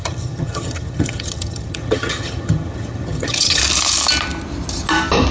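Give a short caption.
Silicone spatula stirring and scraping thick choux dough against the sides of an enamel pot.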